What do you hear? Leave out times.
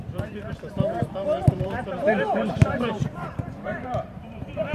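Mini-football players shouting to one another, with several sharp thuds of the ball being kicked.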